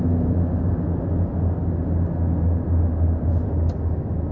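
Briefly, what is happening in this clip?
Steady low drone of a car's engine and tyres on the highway, heard from inside the cabin.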